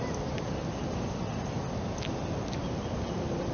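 Steady outdoor background noise, with a few short, high chirps from birds.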